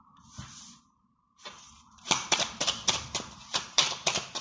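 A deck of cards being shuffled by hand: a quick, irregular run of sharp card clicks that starts about halfway through, after a short near-silent pause.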